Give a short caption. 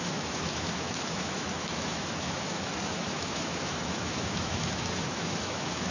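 Gentle rain falling steadily: an even hiss scattered with many faint raindrop ticks.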